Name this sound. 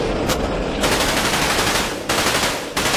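machine gun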